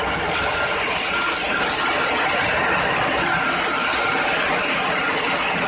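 Loud, steady running of a ship's diesel engines in the engine room: a dense mechanical clatter and hum, with a faint steady whine above it.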